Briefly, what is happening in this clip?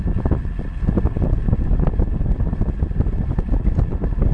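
Wind rushing over a bicycle-mounted camera's microphone on a road bike at speed, with tyre rumble on asphalt and frequent irregular knocks and rattles from the road surface.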